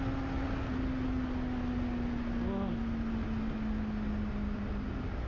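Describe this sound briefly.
Kawasaki Z800 inline-four with an Akrapovic exhaust, held at a steady high engine speed while riding fast, under heavy wind rush.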